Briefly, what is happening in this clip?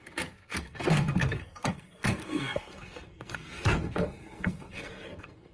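Irregular knocks, clicks and clunks with some rustling from handling a pinball machine's backbox as it is opened up, the backglass and display panel being moved.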